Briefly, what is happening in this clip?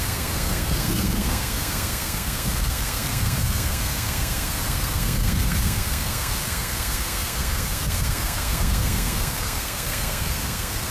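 Steady hiss of rain with low rumbles that swell and fade several times.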